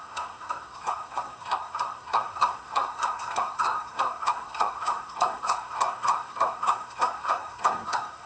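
Sound-decoder recording of a British Rail class 08 shunter's English Electric six-cylinder diesel idling with an even knocking beat, about three a second. It plays through the small speaker of an OO-gauge model locomotive.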